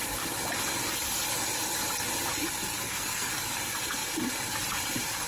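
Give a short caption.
Kitchen tap running full onto fruit and vegetables in a sink, splashing as hands rub and rinse them under the stream.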